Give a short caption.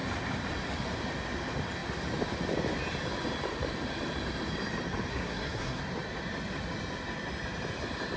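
CN freight train's covered hoppers and autorack cars rolling past on the rails: steady wheel-on-rail noise with clickety-clack over the rail joints.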